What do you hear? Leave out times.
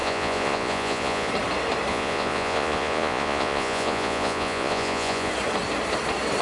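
Long freight train of hopper wagons rolling past.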